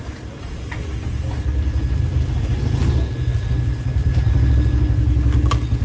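An engine running, a loud low rumble that swells over the first couple of seconds and then holds steady.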